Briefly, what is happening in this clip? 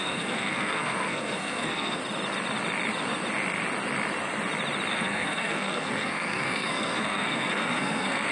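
Chorus of singing insects.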